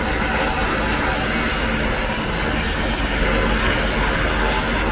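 Train running through a station: a steady rumble with a brief high squeal in the first second or two.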